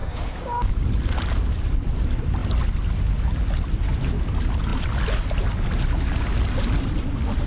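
Wind buffeting the microphone: a heavy, steady low rumble, with faint scattered ticks above it.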